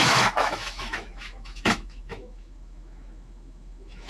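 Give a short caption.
Paper being ripped along the scalloped edge of a plastic tear ruler.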